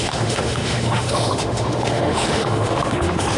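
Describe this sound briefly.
Sharp, irregular slaps of a small rubber ball struck by hand and smacking off a concrete handball wall and the court during a rally.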